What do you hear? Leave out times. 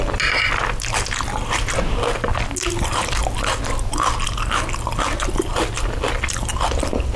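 Close-miked chewing of a shredded chicken salad with raw sliced onion and pickled chilies: a steady run of small wet crunches and mouth clicks.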